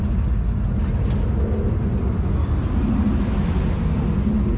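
Loud, steady low rumble of a car engine.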